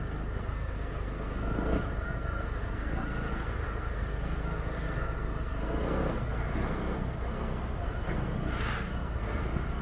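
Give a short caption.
Honda CRF250 Rally's single-cylinder engine running steadily while riding a dirt trail, with heavy wind rumble on the helmet microphone.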